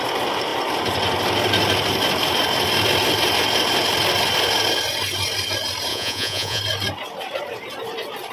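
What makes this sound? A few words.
lathe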